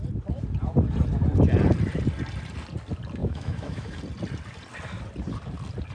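Indistinct talk over wind and water sounds on an open fishing boat at sea, irregular and fairly loud.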